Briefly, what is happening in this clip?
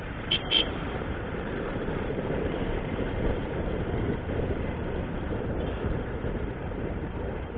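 A motorcycle on the move at night, heard from the bike itself: steady rushing road and wind noise with the engine running underneath.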